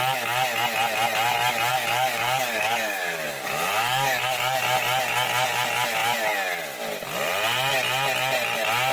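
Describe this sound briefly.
STIHL chainsaw cutting through a felled kayu bawang log at full throttle, its engine note dipping briefly a couple of times.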